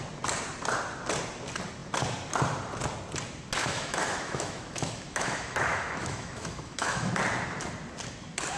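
Tinikling poles being knocked on the wooden gym floor and against each other in a steady rhythm, about two to three sharp knocks a second, each echoing briefly.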